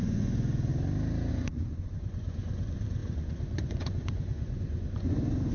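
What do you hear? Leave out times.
Kawasaki KVF 750 Brute Force quad's V-twin engine running under load and revving up again and again as it is ridden through mud holes, with a few rattles from the machine.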